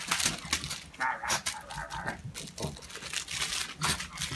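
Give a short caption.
Shih Tzu dog at rough play with a person's hands and a toy: a run of scuffling and crinkling noises.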